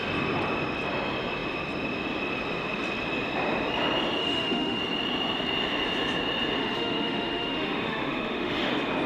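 New York City subway train running through an underground station: a steady rumble of wheels on rail with a high wheel squeal over it that steps up in pitch about three and a half seconds in and drops back later.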